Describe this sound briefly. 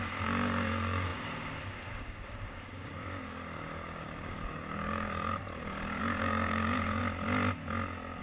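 Dirt bike engine working hard on a trail ride, its pitch climbing and dropping again and again as the throttle is opened and eased off, with wind rushing over a helmet-mounted microphone.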